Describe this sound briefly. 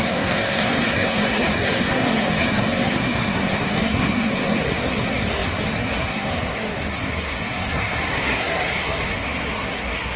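Boeing 737-800's CFM56-7 jet engines running with a steady whine and rumble.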